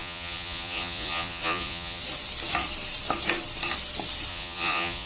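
Chopped onions frying in oil in a steel pan, with a steady sizzle, while a metal spoon stirs the spice masala through them, scraping against the pan in irregular strokes about one or two a second.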